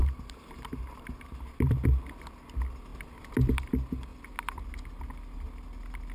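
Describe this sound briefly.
Two-stroke dirt bike jolting down a rough, rocky trail: irregular knocks and thumps from the bike and its camera mount hitting rocks.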